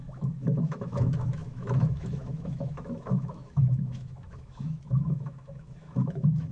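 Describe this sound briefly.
Sea water slapping and sloshing against a small boat's hull, with wind on the microphone and knocks of gear on deck.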